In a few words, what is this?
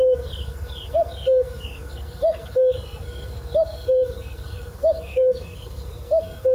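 cuckoo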